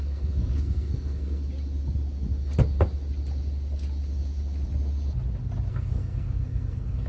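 Steady low rumble, with two sharp knocks close together about three seconds in. A little past halfway the rumble shifts to a slightly higher, humming pitch.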